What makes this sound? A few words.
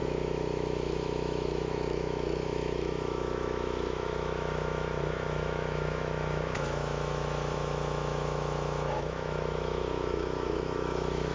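pressure washer engine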